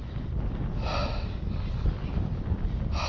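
Wind buffeting the microphone, a steady low rumble, with two breathy exhales about two seconds apart, one in the middle and one near the end.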